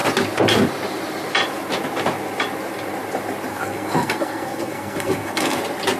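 Bull terrier puppies eating from a steel bowl: irregular light clicks and knocks, with a louder cluster under half a second in.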